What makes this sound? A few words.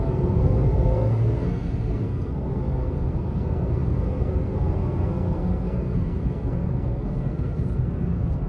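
car interior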